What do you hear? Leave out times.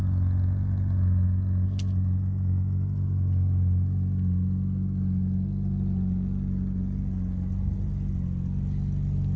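1990 BMW 325i's inline-six cold-started: the starter cranks briefly.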